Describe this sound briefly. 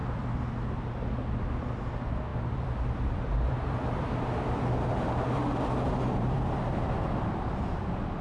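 Street traffic.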